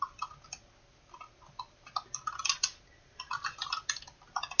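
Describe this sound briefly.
Soft typing on a laptop keyboard: runs of rapid key clicks broken by short pauses.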